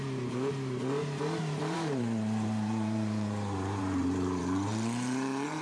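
Suzuki Jimny's engine revving under load as it churns through deep mud, the revs wavering quickly up and down, then dropping to a steady lower pitch about one and a half seconds in and climbing again near the end.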